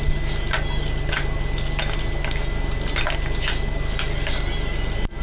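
Small kitchen knife cutting through a raw onion held in the hand: a series of short, crisp crunches, irregular at about two a second.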